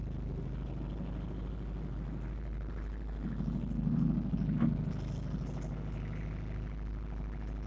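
Small motorboat's engine running steadily with a low hum, heard from aboard the boat. It swells briefly about three and a half seconds in and ends the swell with a short knock.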